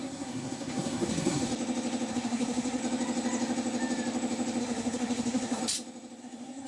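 Reciprocating air compressor running with a rapid pulsing drone while a new motorcycle tyre is pumped up through an air hose. It stops abruptly about five and a half seconds in, leaving a few light knocks.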